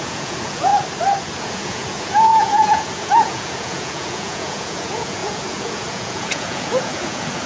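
River water rushing steadily over rocks. Several short, arched high calls sound in the first half, in a quick cluster of three to four near the middle.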